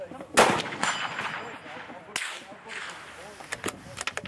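A scoped bolt-action rifle fires once about half a second in, the shot ringing out across the range. A second, quieter shot follows about two seconds later, and a few sharp clicks come near the end.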